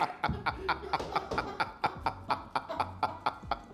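Two men laughing hard together, a long run of quick repeated bursts of laughter, several a second.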